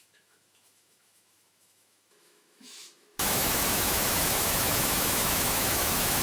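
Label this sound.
static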